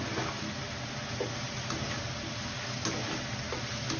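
Pork pieces sizzling in rendered pork fat in a frying pan, stirred with a plastic spatula that scrapes the pan with a few sharp ticks, over a steady low hum.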